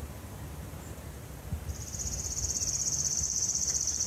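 A high, even trill of rapid pulses from a small animal starts about halfway in and holds one pitch, over a faint low rumble of outdoor background.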